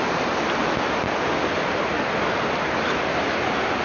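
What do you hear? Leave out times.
Steady rush of flowing river water, an even constant noise.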